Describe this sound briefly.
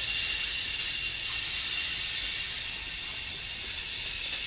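Freight train flatcar wheels squealing against the rails on a curve.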